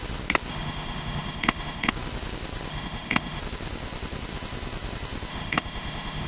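Five sharp computer mouse clicks, two of them close together, against a faint steady hiss.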